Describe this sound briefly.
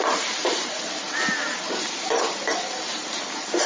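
Perforated steel spatula scraping and clinking against a metal kadai as a thick tomato-and-spice pickle mixture is stirred in hot oil.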